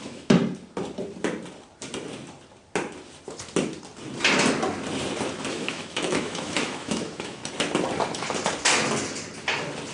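Hollow plastic ball-pit balls clattering and bouncing: scattered knocks at first, then from about four and a half seconds a dense rattling cascade as another batch is poured in.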